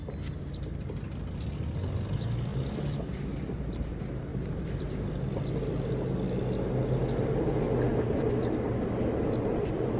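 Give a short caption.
A Riga-built RVZ-6 two-car tram set passing, its rumble growing louder as it nears.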